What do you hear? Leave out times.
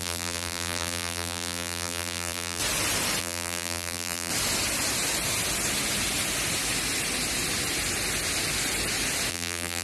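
Water pouring and splashing down an ornamental garden waterfall into a pool: a steady, even rush with a bright hiss and no pauses.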